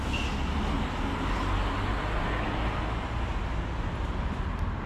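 A heavy industrial materials truck drives past on the road, its diesel engine and tyres making a steady rumbling road noise that drops away near the end.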